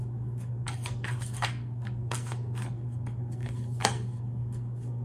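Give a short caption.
Tarot cards being shuffled by hand: an irregular run of short, crisp card snaps and slides over a steady low hum.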